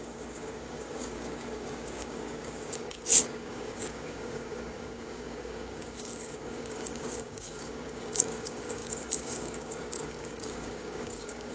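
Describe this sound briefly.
Hands pressing and wrapping soft, oily mooncake dough around a nut filling: small sticky squishes and light taps against a wooden board.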